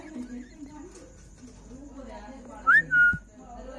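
A short, loud two-part whistle about three seconds in, a quick rising note followed by a briefly held lower one, over faint background voices.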